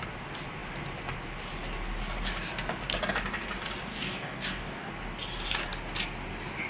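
Scattered light clicks and taps of an ASUS ROG Strix G15 gaming laptop being handled, over a low hum.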